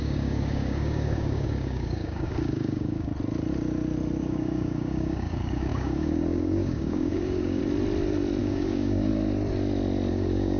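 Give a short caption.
KTM 350 SX-F single-cylinder four-stroke motocross engine revving hard as the bike is ridden around a dirt track, its pitch rising and falling over and over with throttle and gear changes.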